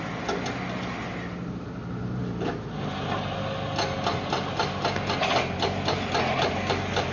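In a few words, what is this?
RC excavator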